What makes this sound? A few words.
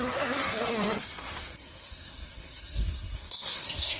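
songbird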